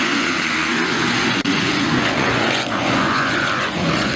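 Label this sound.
motocross bikes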